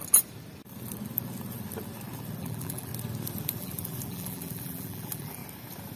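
A cooking fire burning with a low, steady rumble and faint scattered crackles, starting about half a second in. A single sharp click comes just before it.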